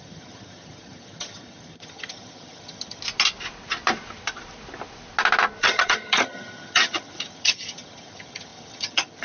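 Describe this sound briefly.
Steel plate and teeth of a one-man crosscut saw clicking and clinking as the teeth are worked by hand for setting.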